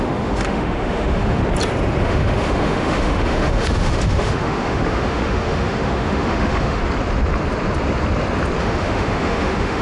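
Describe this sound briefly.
Wind buffeting the microphone over the steady wash of small waves against a harbour breakwater.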